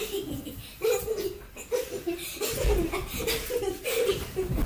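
Girls laughing hard and continuously while playing rough on a bed, with a couple of dull low thumps, about three seconds in and near the end, of bodies landing on the mattress.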